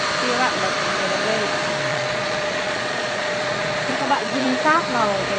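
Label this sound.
vacuum cleaner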